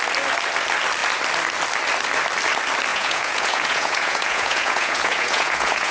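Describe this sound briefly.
Audience applauding steadily in a large hall, with voices calling out over the clapping at several points.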